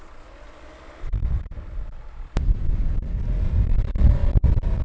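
Suzuki Jimny 1.3's petrol four-cylinder engine working under load as the small 4x4 pushes through deep snow, louder from about a second in, with wind noise on the microphone.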